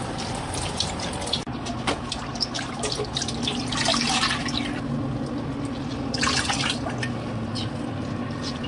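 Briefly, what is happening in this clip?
Water dripping and trickling as blanched spinach is squeezed out by hand over a stainless steel colander in a sink, with a few sharp clicks and knocks of utensils.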